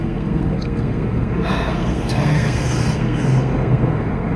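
Steady low rumble of a car's cabin, with a brief rush of hissing noise about two seconds in, lasting about a second and a half.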